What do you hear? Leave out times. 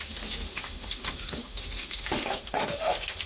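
Pork pieces sizzling and crackling as they fry in oil in a steel wok, turned now and then with a metal spatula.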